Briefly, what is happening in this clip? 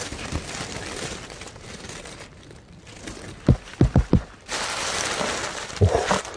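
Quick runs of sharp taps on a big porcino mushroom cap.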